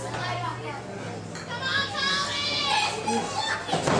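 Wrestling crowd yelling and shouting, with high children's voices prominent, getting louder in the second half.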